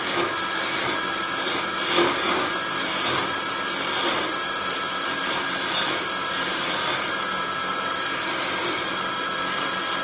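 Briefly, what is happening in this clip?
Wood lathe spinning a wooden spindle while a hand-held turning chisel cuts into it: a continuous scraping hiss of the tool on the wood over the machine's steady hum.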